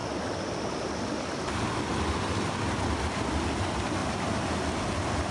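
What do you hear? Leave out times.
Fast stream water rushing over rocks in a small rapid, a steady loud wash of white water close to the microphone.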